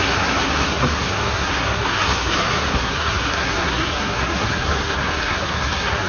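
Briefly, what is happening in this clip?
Steady rushing of wind and surf, with wind buffeting the microphone.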